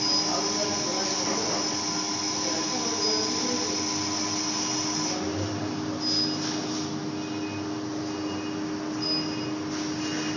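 Diesel engines of road-paving machinery, including a pneumatic-tyred road roller, running steadily: a constant drone with a steady hum.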